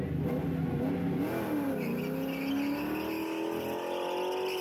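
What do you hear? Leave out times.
Cars accelerating hard past one after another, engines revving.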